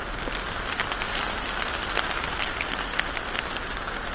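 Rain falling on leafy forest undergrowth: a steady hiss scattered with many small, sharp drop taps.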